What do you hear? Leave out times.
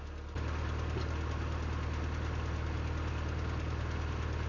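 John Deere 310SE backhoe's diesel engine running steadily at low revs.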